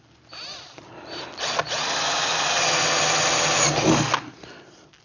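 Cordless drill boring a hole into a wooden board. A short spin-up comes about half a second in, then a steady motor whine as the bit cuts for about two and a half seconds, stopping suddenly near the end.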